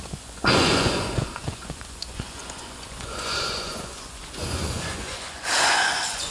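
A person breathing heavily and sighing: several separate breaths, the loudest about half a second in and others spaced a second or so apart.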